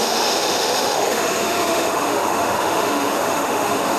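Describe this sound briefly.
A workshop tool running with a steady rushing hiss.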